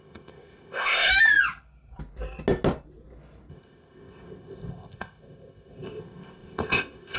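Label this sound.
spoon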